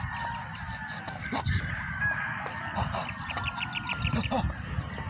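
Domestic fowl calling in the background, over low wind rumble on the microphone, with a few thuds and scuffs of shoes on concrete from footwork.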